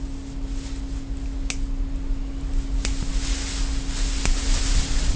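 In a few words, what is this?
wind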